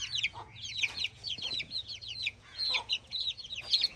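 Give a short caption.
Chicks peeping without pause, a dense run of short, high, falling peeps. Under them, a knife chops through onion onto a wooden cutting board in scattered sharp knocks.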